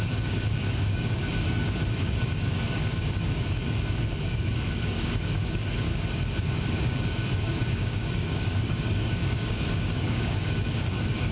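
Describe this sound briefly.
Boeing 737-700's CFM56-7B jet engines heard from inside the cabin while climbing after takeoff: a steady deep drone with a thin, unchanging whine above it.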